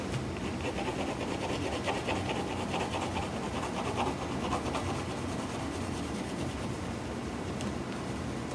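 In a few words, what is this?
pencil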